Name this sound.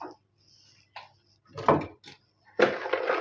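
whisk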